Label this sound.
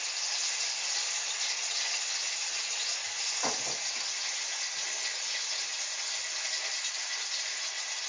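hiss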